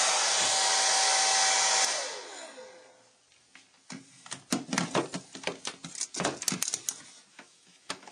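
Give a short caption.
Hand-held hair dryer switched on: its motor whine rises as it spins up.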